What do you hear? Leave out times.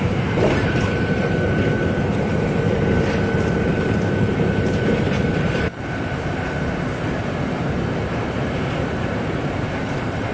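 Steady drone of a city bus's engine and road noise heard from inside the passenger cabin as it drives.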